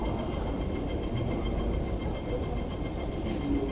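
Steady low rumble and hum of a West Rail Line train standing at the platform behind closed screen doors, with two faint, evenly pulsing high tones over the top.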